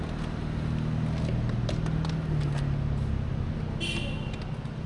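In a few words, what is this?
traffic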